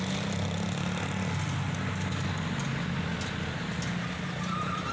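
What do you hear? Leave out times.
A Pakistan Railways RGE-24 diesel locomotive hauling a train.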